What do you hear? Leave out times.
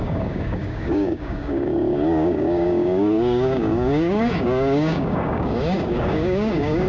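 KTM 65 youth dirt bike's small two-stroke single-cylinder engine under riding load, revving up and down in pitch several times as the throttle is worked.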